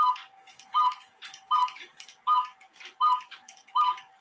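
Mechanical clock ticking steadily: a sharp tick about every three-quarters of a second, with fainter clicks between, over a faint steady hum.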